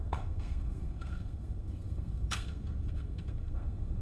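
Light clicks and rattles of cables and a small plastic wiring connector being handled, with the loudest click about two and a half seconds in, over a steady low hum.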